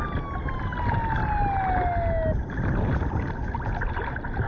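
A patrol boat's siren, one long wail that slides slowly down in pitch and cuts off abruptly about halfway through. It sounds over a constant wash of water and wind on a microphone at the water's surface.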